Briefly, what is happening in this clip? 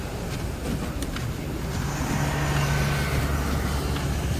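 Car driving through deep snow, heard inside the cabin.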